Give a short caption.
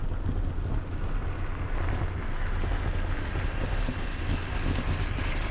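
Steady street traffic with wind buffeting the microphone, a continuous low rumble throughout.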